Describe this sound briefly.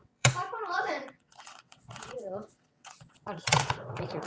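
Plastic layers of a 3x3 Rubik's cube being turned and handled in quick clusters of sharp clicks, with the cube set down on a computer keyboard and its keys tapped.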